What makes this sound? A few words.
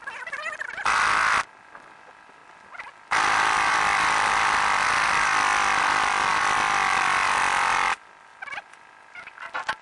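impact wrench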